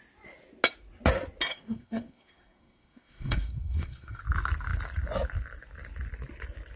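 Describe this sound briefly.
A metal slotted spatula clinks and scrapes against a frying pan and a plate as food is served.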